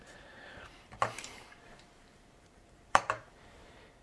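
Two short, sharp clicks about two seconds apart over quiet room tone, the first followed by a brief hiss.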